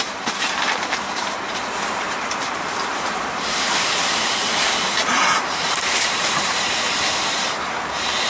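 Nylon fabric rustling as a stuff sack is handled, then from about three and a half seconds in, breath blown by mouth into a small inflatable pillow: two long exhales with a short break between.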